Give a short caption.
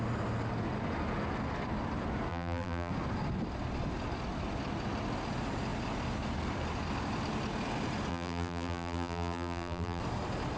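A 6.7-litre Power Stroke V8 turbo-diesel idling steadily, a constant low drone.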